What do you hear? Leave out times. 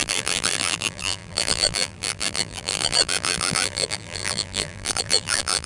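Blue tit nestlings begging at close range inside a wooden nest box, a rapid, raspy chatter of calls in loud bursts as the adult comes in to feed them.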